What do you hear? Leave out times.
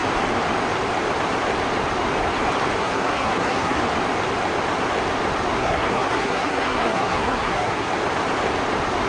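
Steady rushing of a swollen, flooded river: an even, unbroken roar of water.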